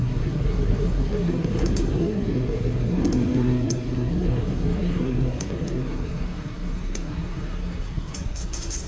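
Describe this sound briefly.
Steady low machine hum, with a few sharp clicks.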